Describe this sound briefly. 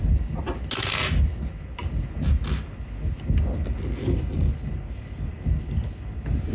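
Small metal and plastic parts of a 3D printer extruder being handled and fitted back together: scattered light clicks and taps.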